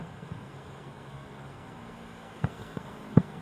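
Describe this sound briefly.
Aerial fireworks shells bursting: about fifteen sharp bangs at irregular intervals, several in quick pairs, over a steady low hum.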